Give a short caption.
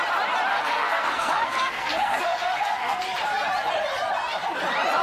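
A group of people laughing together, many voices overlapping without a break.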